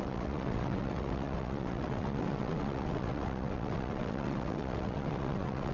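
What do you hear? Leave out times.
Heavy rain with wind: a steady, dense rush of noise, heaviest in the low range, with no breaks.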